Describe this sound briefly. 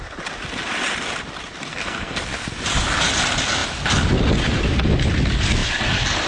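Skis scraping and carving on steep, hard snow through a series of turns, with wind buffeting the GoPro's microphone.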